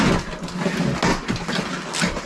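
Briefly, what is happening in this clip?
Glued cardboard box flaps being pried and pulled apart by hand.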